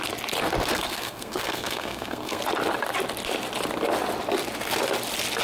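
Plastic shrink-wrap being peeled off a small cardboard collector's box and crinkled in the hands: an irregular run of crackles and rustles.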